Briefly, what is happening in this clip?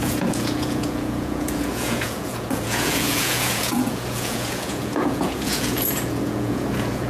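Handling sounds while unpacking a cardboard carton.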